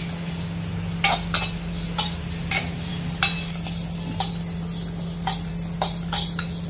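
A steel slotted spatula stirring and scraping spices and sesame seeds as they dry-roast in a metal kadai, with irregular clinks against the pan. A steady low hum runs underneath.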